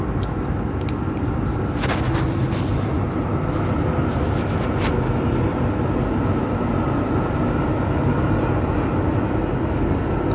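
Steady low roar of strong sandstorm wind, with a few faint clicks.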